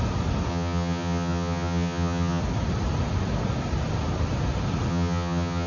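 Large waterfall plunging into a churning pool: a loud, steady rush of falling water, heaviest in the low end.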